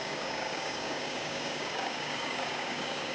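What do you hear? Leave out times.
Electric motor driving a small screw oil press through a reduction gearbox, running steadily with a whine.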